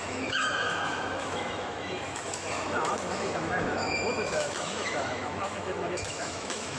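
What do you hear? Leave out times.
Busy badminton hall ambience: many players' voices blending into a steady echoing chatter, with frequent sharp racket hits on shuttlecocks and short high squeaks from several courts at once.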